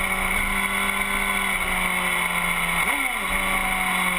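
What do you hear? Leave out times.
Sport motorcycle engine running at speed on a race track.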